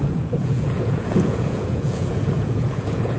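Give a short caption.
Wind buffeting the microphone, with small waves lapping against the bass boat's hull. The low rumble swells and fades irregularly.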